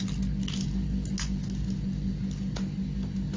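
Plastic cap of a pen-style eyeliner being worked off with the teeth: a few small clicks and rustles, with one sharp click about a second in, over a steady low hum.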